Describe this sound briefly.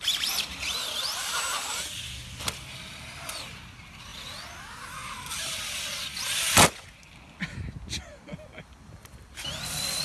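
Arrma Granite 4x4 BLX RC monster truck driving on wet concrete, its brushless electric motor whining up and down in pitch as the throttle is worked. A few sharp bangs come through as the truck lands from jumps.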